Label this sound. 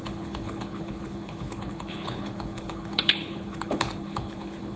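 clicks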